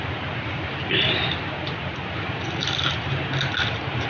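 Eating by hand: fingers squishing rice and fish on a steel plate, with chewing, over a steady low background rumble. A sharp knock about a second in is the loudest sound, with a few faint clicks later.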